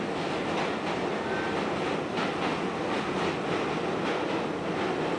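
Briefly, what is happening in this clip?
Kawasaki R68A subway train running at speed on a steel bridge: a steady loud rumble and rattle, with irregular clusters of sharp wheel clicks on the rails.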